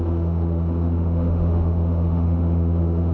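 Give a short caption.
Light single-engine propeller plane's piston engine and propeller droning steadily in flight, heard from inside the cabin.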